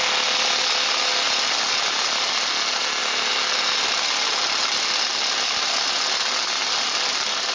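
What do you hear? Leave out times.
Cordless impact wrench hammering: two short bursts.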